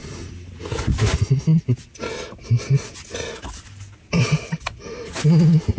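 Heavy rotary table being shifted and pressed down on a milling machine's table: irregular metal knocks and clunks. Short grunts and heavy breathing from the effort come in between.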